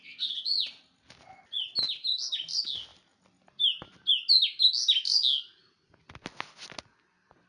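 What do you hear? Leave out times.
A songbird singing.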